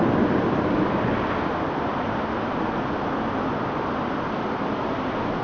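Road traffic: a passing car's tyre and engine noise, fading away slowly.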